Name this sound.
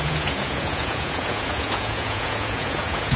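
grinding stone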